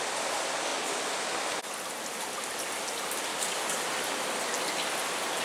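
Water sheeting down a wall fountain and splashing into the basin below: a steady rushing hiss that dips slightly about one and a half seconds in.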